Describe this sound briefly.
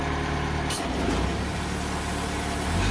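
TimberKing 2000 bandsaw mill's engine running steadily at a low speed.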